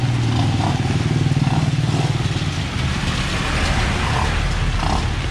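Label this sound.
traffic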